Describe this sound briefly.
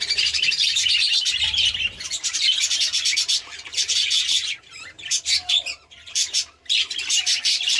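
A large flock of budgerigars chattering at once.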